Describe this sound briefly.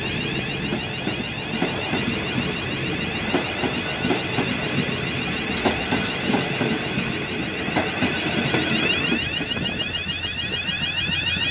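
H set passenger carriages rolling past close by: a steady rumble of wheels on rail with irregular clunks over the rail joints.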